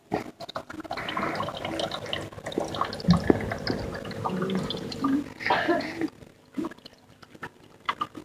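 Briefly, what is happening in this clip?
Marine aquarium sump water gurgling and trickling in uneven bursts, with scattered small knocks and a faint steady hum underneath.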